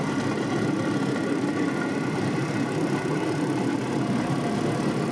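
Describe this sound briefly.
Small engine of a motorised railcart running steadily as the cart rolls along the rails, a continuous even drone.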